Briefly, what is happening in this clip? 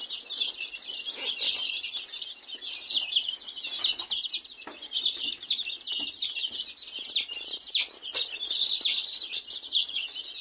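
A brood of young chicks peeping continuously, many short, high chirps overlapping into a steady chatter.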